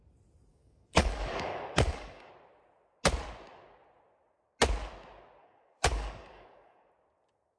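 Five 9mm pistol shots from a PSA Dagger Compact firing Federal American Eagle 70-grain lead-free indoor practice rounds. The shots are unevenly spaced, roughly a second apart, and each is followed by an echo dying away.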